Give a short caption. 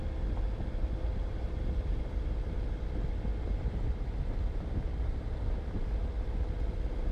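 Car driving steadily along a road, heard from a GoPro mounted on the car: a heavy low rumble of wind and tyres with a steady engine hum that drifts slowly in pitch.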